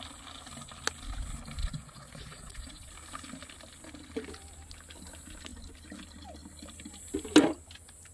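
Liquid poured from a plastic jug into a plastic bottle, filling it, with a few faint clicks. A single loud knock comes near the end.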